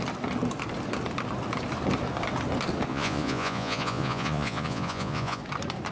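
Hooves of a pair of carriage horses clip-clopping on cobblestones, many sharp strikes close by.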